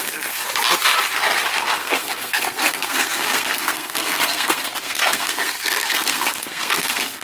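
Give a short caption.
Long latex modelling balloon being twisted into a balloon animal, the rubber rubbing and crinkling under the hands in a string of short scrapes and clicks.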